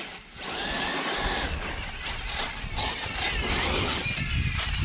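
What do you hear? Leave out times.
Brushless electric motor of a 1/5-scale Losi 5ive-B RC buggy whining as it revs up and down while the buggy runs through sand.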